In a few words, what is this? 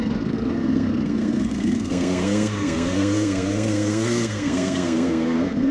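motorcycle engine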